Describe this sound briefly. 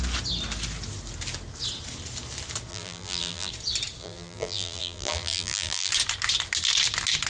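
Aerosol spray paint cans hissing.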